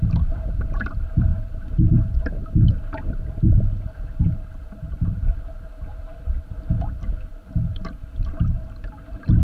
Lithuania, Mindunai, wooden footbridge
contact microphones placed between the planks of wooden footbridge